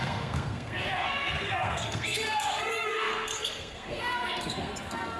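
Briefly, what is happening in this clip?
Basketball game in a gymnasium: a ball bouncing on the hardwood court amid shouting from players and spectators, echoing in the large hall.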